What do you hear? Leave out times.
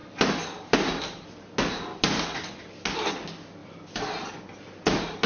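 Boxing gloves striking a hanging heavy punching bag, punches landing in quick combinations of two or three with short gaps between.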